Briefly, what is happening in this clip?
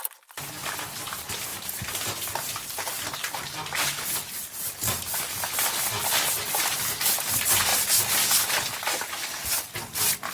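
Bricklayer's steel trowel scraping and tapping on fresh mortar and bricks in short, sparse strokes.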